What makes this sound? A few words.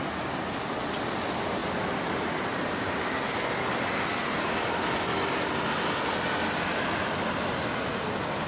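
road traffic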